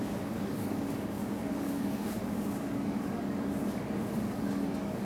ekholmen, supermarket - ekholmen, supermarket (2)
Linköping, Sweden